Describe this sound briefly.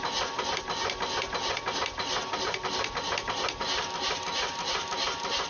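Power hammer (maglio) running and striking hot iron on its anvil in rapid, repeated blows over the steady hum of its motor.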